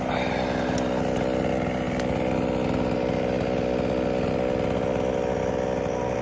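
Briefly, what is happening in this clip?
Two-stroke chainsaw engine running at a steady, unchanging speed.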